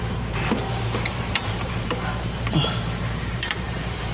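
Open-end wrench on an exposed camshaft turning the engine over by hand, with irregular metallic clicks and ticks from the wrench, cam and timing chain, over a steady low hum. The engine is being turned to check that it is not stuck before the loose timing chain is adjusted.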